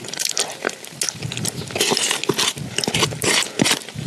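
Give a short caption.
Close-miked chewing and crunching of shortbread biscuits with chocolate cream spread, full of sharp crackling mouth clicks.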